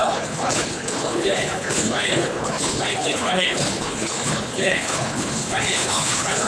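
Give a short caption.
Boxing gloves smacking into focus mitts in a run of quick punches, with voices in the background.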